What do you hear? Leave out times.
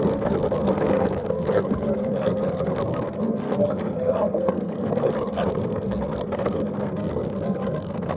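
A Land Rover driving along.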